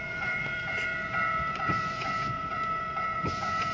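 Railway level-crossing warning bell ringing with a fast, even repeated strike, two to three a second: the crossing's alarm that a train is approaching.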